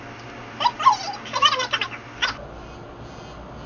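The trimmer of a Schick Hydro Silk TrimStyle razor, run on a AAA battery, switches on about two and a half seconds in and runs with a faint, steady high whine. Before that come a few short wordless vocal sounds from the person trying to start it.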